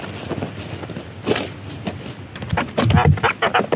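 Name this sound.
quail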